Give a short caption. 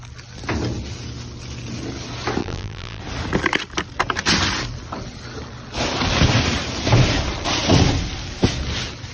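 Rummaging through trash in a metal dumpster: plastic bags and packaging rustle and crinkle in uneven bursts, with scattered knocks against the dumpster.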